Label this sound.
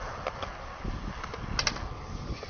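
skateboard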